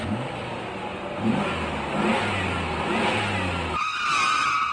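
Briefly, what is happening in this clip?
Motor vehicle engine accelerating, its pitch rising several times over road noise.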